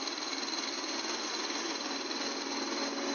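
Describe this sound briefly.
Diesel engines of asphalt road-paving machines, a paver and a road roller, running steadily, with a faint steady high whine over the engine noise.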